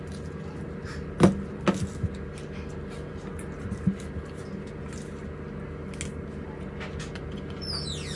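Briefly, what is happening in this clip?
Small tools handling phone parts: scattered light clicks and taps over a steady low hum.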